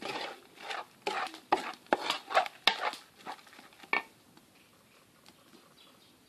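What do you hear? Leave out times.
Wooden spatula stirring and scraping a mix of chopped shallots and ground spices in a metal bowl.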